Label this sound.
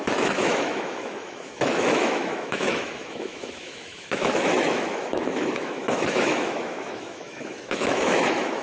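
fireworks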